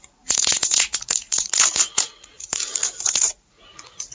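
Foil Pokémon booster pack wrapper crinkling and crackling as the card stack is worked out of it: a rapid run of sharp crackles that dies down to a few faint ones about three and a half seconds in.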